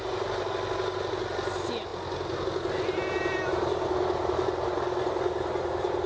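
Domestic cat giving one short, high-pitched meow about three seconds in, over a steady hum like an idling engine.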